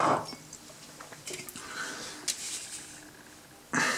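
A glass mug set down on a wooden floor with one sharp knock about a quarter second in, followed by faint handling rustles and a light click.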